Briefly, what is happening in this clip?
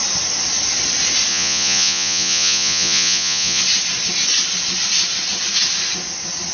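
C56 class 2-6-0 steam locomotive C56 44 hissing steam steadily.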